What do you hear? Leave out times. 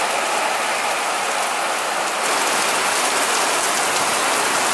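Heavy rain falling steadily, an even hiss.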